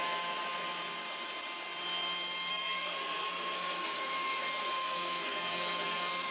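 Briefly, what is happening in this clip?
Automatic wood copy shaper running, its high-speed spindle cutter milling a wooden workpiece with a steady machine whine of several pitches.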